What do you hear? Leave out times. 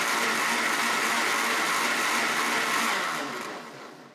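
Countertop blender running steadily, blending hot coffee with butter.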